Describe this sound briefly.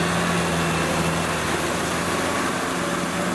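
Kubota M6040SU tractor's diesel engine running steadily under load while it drags a rotary tiller through deep, wet mud.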